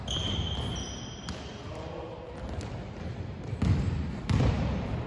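Basketball play on a hardwood gym floor in a large echoing hall: a high squeak lasting about a second near the start, and two loud ball thumps about three and a half seconds in.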